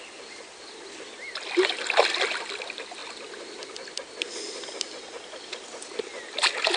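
Water splashing in two short bursts, about one and a half seconds in and again near the end, as a hooked carp thrashes at the surface during the fight.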